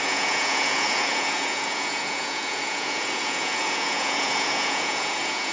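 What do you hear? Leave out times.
Hot-air blower running steadily, a constant rushing hiss with a thin high whine.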